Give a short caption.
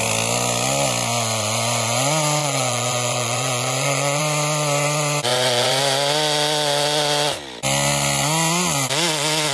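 Stihl chainsaw cutting into the trunk of a Douglas fir at full throttle, its engine pitch sagging and recovering under load.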